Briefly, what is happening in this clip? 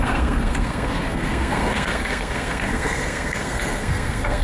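Riding a bicycle.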